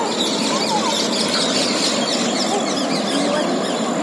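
Many small birds chirping in the trees over a steady outdoor noise.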